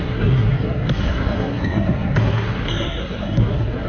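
Badminton play in a large gym: sharp cracks of rackets striking the shuttlecock roughly every second and a quarter, with a brief squeak near the end and background voices echoing in the hall.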